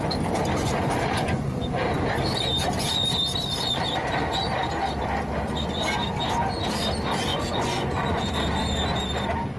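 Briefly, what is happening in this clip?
Crawler bulldozer at work: the diesel engine runs under a steady mechanical noise while the steel tracks squeal in several stretches, the level swelling and falling as it moves.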